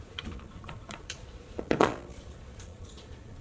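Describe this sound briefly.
Light metallic clicks and taps of pliers working the throttle-cable adjuster on a hedge trimmer's carburetor.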